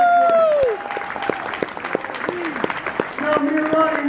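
A single loud, drawn-out cheer that rises and then falls in pitch for about a second, followed by scattered hand clapping from a small audience.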